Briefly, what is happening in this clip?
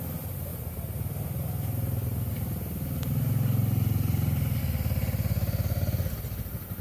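Low rumble of motor traffic nearby.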